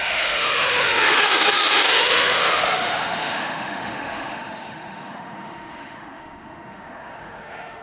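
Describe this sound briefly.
The Jet Central Mammoth turbine of an Xtreme A.R.F. Vixen RC sport jet making a flyby.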